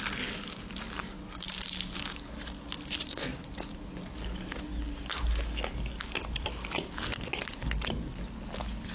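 Close-up bites and chewing of a doner in toasted tombik bread: a bite near the start, then chewing with many small sharp crunches.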